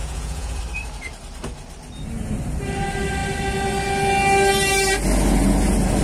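A truck's horn sounds one long steady blast of about two and a half seconds over the road and engine noise of the moving van. The truck then passes close with a loud rushing rumble.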